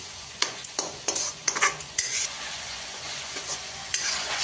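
Onion-and-spice masala paste sizzling as it fries in a metal kadhai, stirred and scraped with a steel spoon: several sharp scrapes and knocks of the spoon on the pan in the first two seconds and one more near the end, over a steady sizzle. The paste is being fried down with a little added water.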